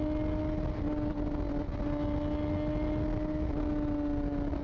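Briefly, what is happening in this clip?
Sportbike engine running steadily at road speed over a steady low rush.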